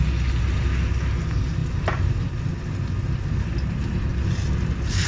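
Pot of mung bean stew simmering on a stove over a steady low hum. There is a short click about two seconds in, and a ladle stirs through the pot near the end.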